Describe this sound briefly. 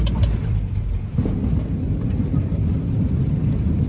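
Twin piston engines of a light aircraft throttled back for landing, their drone falling in pitch and fading.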